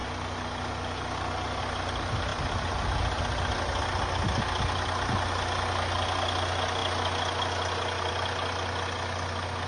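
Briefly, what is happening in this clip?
Detroit Diesel DD16 inline-six diesel of a Western Star 4900 truck idling steadily.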